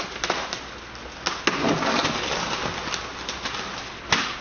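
Scraping and a run of knocks as an old framed plywood wall section is pushed out of a rough window opening, with one sharper knock about four seconds in.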